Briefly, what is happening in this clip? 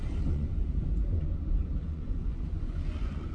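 Steady low rumble of engine and road noise from a vehicle being driven along a road, heard from on board. A few short hissing swells rise over it.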